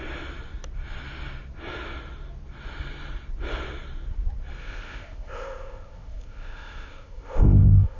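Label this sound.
breathing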